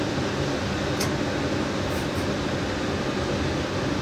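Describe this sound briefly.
Steady hum of an electric train's ventilation and onboard electrical equipment, heard inside the driver's cab during a station stop, with a few faint clicks.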